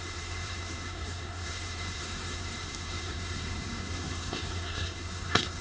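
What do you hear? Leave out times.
Wooden spoon stirring chopped meat and vegetables in a cast-iron cauldron over a wood fire, the food sizzling.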